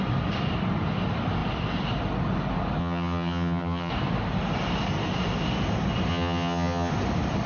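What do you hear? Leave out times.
Steady running noise of an MRT metro train heard from inside the passenger car: a constant low rumble with a faint high whine that comes and goes.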